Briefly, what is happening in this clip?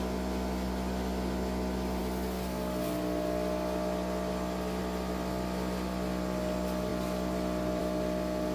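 Homemade cotton candy machine running: its motor spins the heated brass-and-Teflon sugar head with a steady hum while floss is being spun.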